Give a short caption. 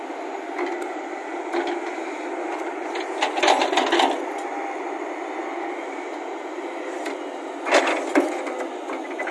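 Volvo hydraulic crawler excavator running steadily as it digs soil, with a handful of short sharp cracks and knocks as the bucket strikes and breaks into the ground.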